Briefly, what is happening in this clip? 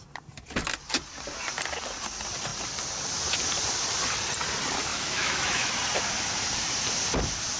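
A car driving, heard from inside the cabin as a steady low road rumble.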